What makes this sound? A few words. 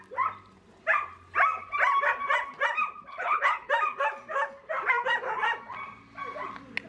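dog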